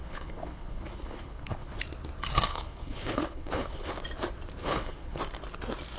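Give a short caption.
Close, wet chewing and crunching of crispy fried galunggong (round scad), with a string of sharp crunchy bites.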